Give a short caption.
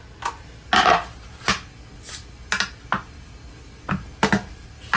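Clear plastic food containers and produce being handled and set down on a stone countertop: an irregular run of sharp clicks, knocks and rattles with quiet gaps between.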